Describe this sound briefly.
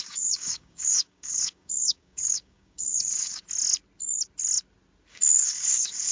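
Pied flycatcher nestlings begging with fast, high-pitched calls in repeated short bursts.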